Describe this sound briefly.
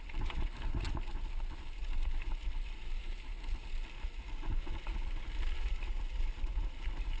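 Mountain bike riding over a dirt road, heard from a handlebar-mounted camera: a steady low rumble of the tyres on gravel and wind on the microphone, with scattered knocks and rattles as the bike goes over bumps.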